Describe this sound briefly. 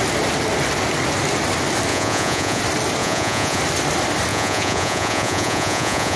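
Heavy rain falling steadily, a constant even hiss of rain on wet pavement.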